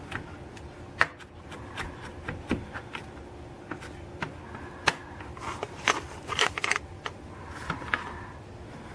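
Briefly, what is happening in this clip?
Kitchen knife mincing a Carolina Reaper chili on a plastic cutting board: sharp taps of the blade on the board in irregular quick runs.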